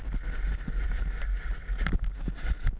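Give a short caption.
Wind rumbling on the camera microphone over the hiss and scrape of a snowboard sliding down a slope, with frequent short knocks and chatter as the board crosses bumpy, tracked snow.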